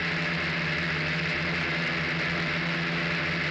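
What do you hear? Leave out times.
Quadcopter's electric motors and propellers whining, heard loud from the drone's own onboard camera.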